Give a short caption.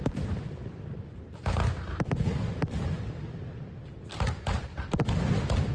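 Fireworks display.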